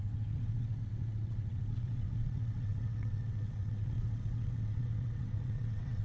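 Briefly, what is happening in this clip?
Engine running steadily at low speed, a low hum that swells and eases slightly.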